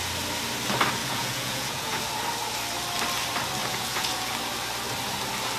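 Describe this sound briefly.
Tofu slabs sizzling steadily as they fry in oil and sauce in a nonstick pan, with a few sharp clicks of a metal spoon against the pan.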